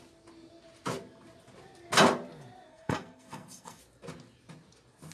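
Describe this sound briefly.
Sheet-metal outer cover of a microwave oven being worked loose by hand: a string of sharp metallic knocks and clanks.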